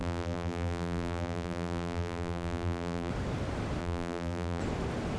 Vallée des Traouiero, Trégastel, France - Wind in the trees leaves [Valley Traouïero]
Le vent passant dans les arbres de la vallée. près du vielle arbre bizarre.
The wind passing through the trees of the valley. near the weird old tree.
April 2019.
Bretagne, France métropolitaine, France, 22 April